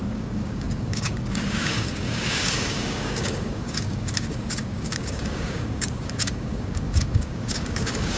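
A small flat-tipped screwdriver scratching and scraping at the components of a USB stick's circuit board. It makes short scratches and clicks, with a longer scrape about one and a half to two and a half seconds in, over a steady low rumble.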